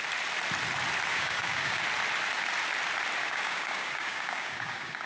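Applause from a large audience, many hands clapping together. It holds steady, then fades out over the last second.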